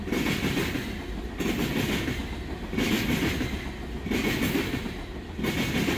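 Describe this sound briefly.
Oil train of tank cars rolling past close by.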